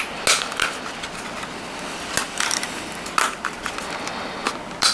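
Sharp plastic clicks and snaps, about six in all, three in quick succession at the start and then single ones spaced a second or so apart, as the textured plastic spine of a Switcheasy Rebel Serpent iPhone case is unclipped and worked off.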